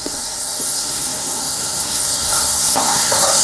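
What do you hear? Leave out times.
Tri-tip steak sizzling on the hot grate of a Primo ceramic charcoal grill during its final sear.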